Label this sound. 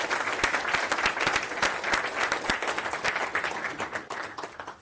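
applause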